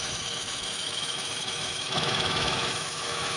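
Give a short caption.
Marvel-Spartan PA10 automatic horizontal bandsaw running, its blade cutting through metal stock with a steady hiss over a constant hum.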